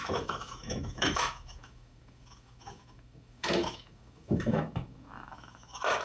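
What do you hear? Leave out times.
Garden pots being handled and set down: scattered thunks and knocks.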